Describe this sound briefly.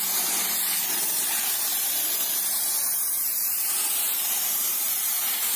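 Pressure washer jet spraying onto a wet concrete floor: a steady hiss of water as the lance sweeps the grime off the surface, with a faint steady low hum underneath.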